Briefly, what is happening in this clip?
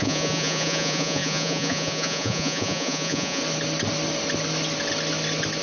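Homemade box shredder's power-tool motor running steadily with a constant whine while its spinning blades grind a hollow plastic toy apple, with scattered knocks as the toy bounces on the blades.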